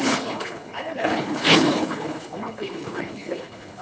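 Indistinct chatter of several students talking in a classroom, louder for a moment about halfway through.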